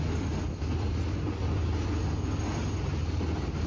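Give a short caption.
Diesel locomotive engine running with a deep, steady drone as a ballast train pulls out, with the rumble of wheels and wagons on the rails.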